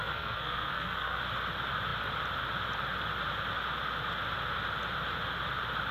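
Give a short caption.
Steady, unchanging hiss from the nest cam's outdoor microphone in a snowstorm: wind and falling snow, with no calls from the bald eagle.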